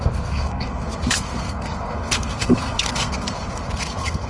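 Scattered light metallic clicks and taps from handling a VW Golf Mk5 rear brake caliper as it is fitted back over the pads, with one louder clunk about two and a half seconds in, over a low steady background hum.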